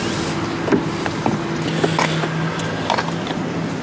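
Car door being opened by its exterior handle on a 2014 Audi Q3: a few light clicks from the handle and latch, over a steady low hum.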